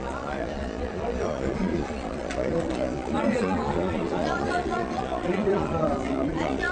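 Several people talking at once, a continuous chatter of overlapping, indistinct voices.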